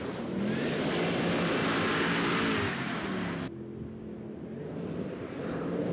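Land Rover Defender V8's supercharged 5.0-litre V8 revving as the truck accelerates, its pitch rising and falling, with tyre noise from wheels churning through mud. A little past halfway the sound drops suddenly to a quieter, lower engine note, then builds again as it accelerates.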